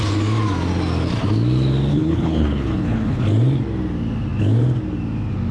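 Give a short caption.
John Deere superstock pulling tractor's turbocharged methanol engine run flat out under load.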